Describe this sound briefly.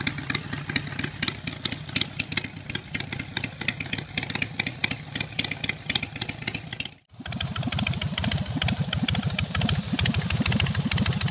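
Harley-Davidson Sportster Evolution 45-degree V-twin idling with an even beat.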